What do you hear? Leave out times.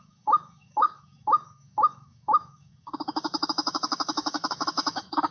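White-breasted waterhen calling.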